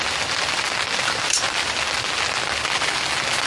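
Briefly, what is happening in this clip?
Steady rain pattering on tent fabric, heard from inside the tent.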